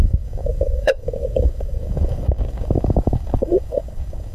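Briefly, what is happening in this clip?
Stomach gurgling and rumbling picked up close by a clip-on microphone on the belly during a menstrual stomachache: low churning with many short pops and a few brief squeaky tones.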